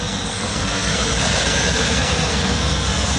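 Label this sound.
diesel locomotive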